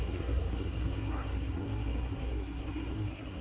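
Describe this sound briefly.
Spooky night-forest ambience.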